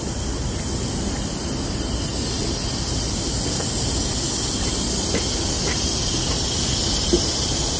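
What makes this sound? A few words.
steam locomotive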